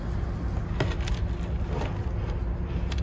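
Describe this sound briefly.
Fingers picking and crumbling old, wet potting substrate and gravel off an apple tree's root ball, giving scattered small crackles and clicks as clumps drop onto the table, over a steady low rumble.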